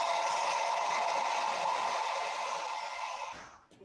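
Handheld hair dryer blowing steadily over freshly painted fabric to dry the paint, growing gradually quieter and stopping just before the end.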